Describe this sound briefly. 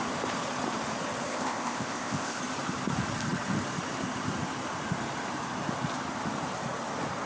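Car engine idling with a steady low hum under outdoor air noise.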